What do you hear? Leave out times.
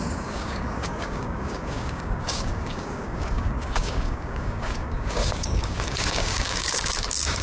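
Steady low rumble of wind and handling noise on a body-worn camera microphone while a spinning rod and reel are worked.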